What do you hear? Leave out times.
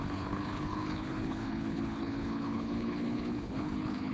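KTM dual-sport motorcycle engine running at a steady pitch while riding, with rushing wind noise.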